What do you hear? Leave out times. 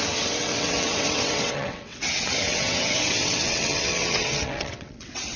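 Electric car-wash pressure pump running, with the steady hiss of its spray gun jetting shampoo from a foam-bottle nozzle.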